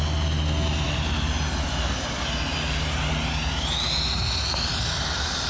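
Electric ducted fan of an E-flite F-15 64 mm RC jet whining in flight. Its pitch dips, then rises about three and a half seconds in.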